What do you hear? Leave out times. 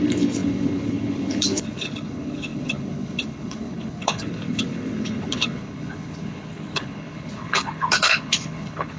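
Thin steel rods and small wire stirrups clinking and tapping as a miniature rebar cage is assembled.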